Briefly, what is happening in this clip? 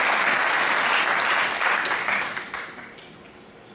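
Snooker arena audience applauding a shot.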